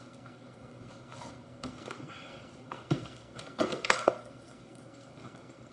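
Plastic Cool Whip tub and lid being handled: a few light clicks and taps, with a quick cluster of louder ones about four seconds in.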